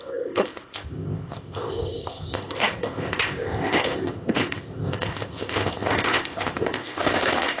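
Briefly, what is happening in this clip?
Plastic basmati rice packet crinkling as it is handled, a run of sharp, irregular crackles.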